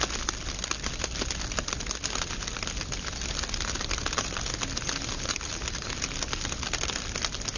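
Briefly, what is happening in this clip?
Steady rain falling, a dense, even stream of fine drop ticks hitting nearby surfaces.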